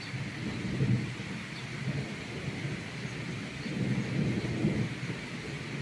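Rain falling with a steady hiss, under low, uneven rumbling that swells and fades.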